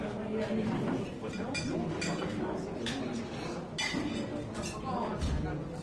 Ambient sound from the Restaurant Asador El Tormo, in Brihuega, Spain
Sonido ambiente del Asador El tormo, en Brihuega, Guadalajara.
Recorded with Tascam DR-07X
16 bit
Sound recording by Juan Jose Dominguez.